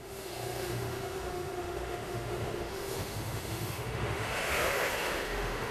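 Road traffic heard from a moving vehicle: a steady engine hum and road noise, with a light truck passing close and loudest about four and a half seconds in.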